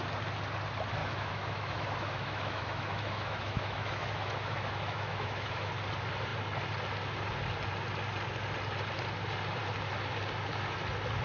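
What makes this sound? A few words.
fountain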